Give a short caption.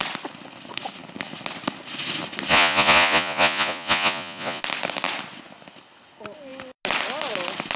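Ground fountain firework spraying sparks, a dense run of sharp crackling pops over a steady hiss.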